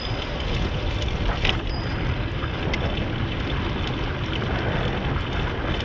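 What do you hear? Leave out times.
Wind buffeting the microphone of a camera riding along on a moving bicycle, a steady low rumble mixed with tyre noise on asphalt.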